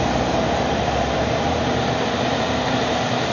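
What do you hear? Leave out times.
Steady drone of a convoy of tour buses' diesel engines climbing a steep hill toward the listener, still some way off.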